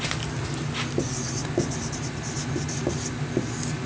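Dry-erase marker writing on a whiteboard: faint, with a few short strokes and ticks.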